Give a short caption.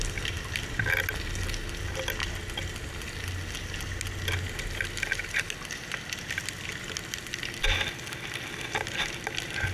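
Underwater sound picked up through a GoPro's waterproof housing on a deep-water fishing rig.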